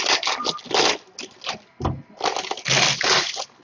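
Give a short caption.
Foil baseball-card pack wrappers being torn open and crinkled by hand: a dense, irregular run of rustles and crackles.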